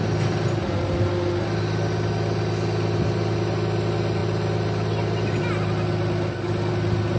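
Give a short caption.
Engine idling steadily.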